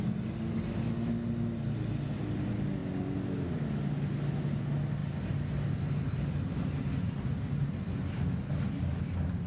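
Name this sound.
freight train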